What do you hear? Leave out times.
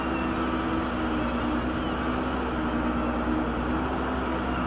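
Case backhoe's engine running steadily while the hydraulic boom works, its pitch dipping and rising a little a few times. A few sharp clacks of metal or tool strikes.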